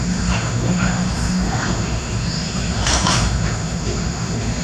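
Insects making a steady high-pitched drone of two sustained tones, with a brief sharp click-like sound about three seconds in.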